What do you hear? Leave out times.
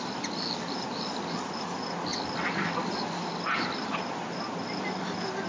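Crickets chirping in a faint, steady, rapidly pulsing trill.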